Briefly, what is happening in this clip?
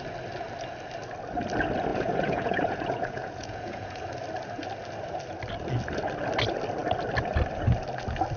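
Scuba diver breathing through a regulator, recorded underwater.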